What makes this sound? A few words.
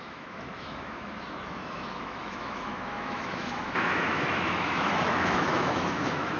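pickup truck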